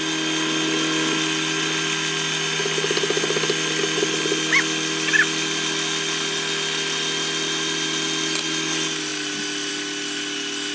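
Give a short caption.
Bench-top combination belt and disc sander running, with a wooden box held against the belt to sand it. The motor hum stays steady but shifts slightly in pitch several times.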